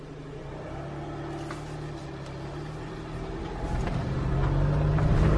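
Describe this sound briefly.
Car driving slowly on a gravel driveway, heard from inside the cabin: a low engine and tyre rumble that grows steadily louder, with faint scattered crunches from the gravel.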